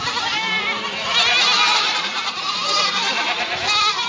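A large herd of goats and kids bleating all at once: many overlapping calls, with the busiest stretch about one and a half seconds in.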